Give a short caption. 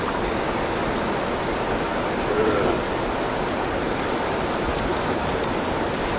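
Steady rushing of river current flowing over rocks.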